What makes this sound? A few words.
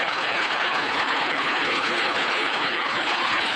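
tractor engine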